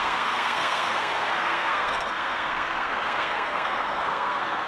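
Jet airliner engine noise at an airport: a loud, steady rushing sound that eases slightly near the end.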